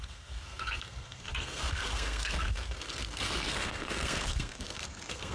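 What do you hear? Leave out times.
Irregular clinks and knocks of hard objects being handled.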